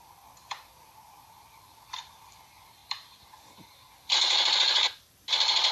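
A black rifle fired in two short fully automatic bursts, each under a second, a few faint clicks coming first.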